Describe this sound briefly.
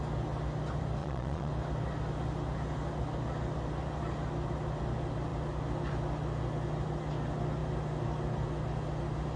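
Steady low machine hum from rooftop air-conditioning units running, one constant drone with no change in pitch.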